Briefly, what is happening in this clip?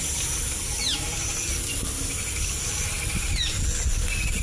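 Outdoor rural ambience over flooded paddy fields.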